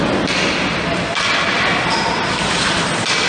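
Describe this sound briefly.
Game noise in a large indoor hall: a steady murmur of spectators with four sharp knocks from the play, some with a short ring after them.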